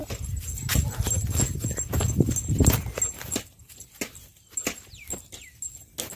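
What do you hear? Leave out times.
Footsteps and rustling on a dirt field path: a run of irregular short crunches and clicks.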